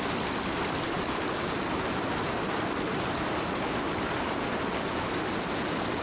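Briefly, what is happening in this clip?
Whitewater rapids rushing over rocks.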